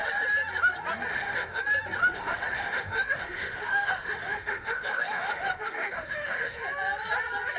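Several people laughing hard and without a break; the laughter cuts off abruptly near the end.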